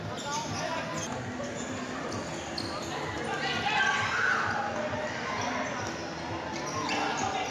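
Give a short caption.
Echoing ambience of a futsal match in an indoor hall: players and spectators calling and shouting, with the ball being kicked and bouncing on the court floor.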